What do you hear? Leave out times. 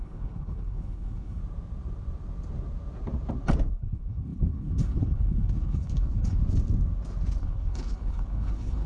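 Low wind rumble on the microphone, broken by a few sharp clicks and knocks from the Ford Transit's cab door being opened and shut, with a faint steady tone underneath.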